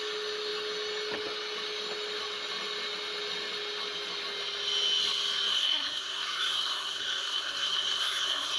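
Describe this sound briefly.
A small motor running steadily.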